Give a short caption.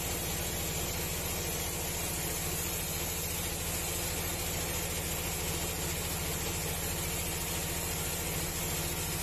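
Band sawmill running as it saws a kruing log: a steady machine hum under the hiss of the blade in the wood.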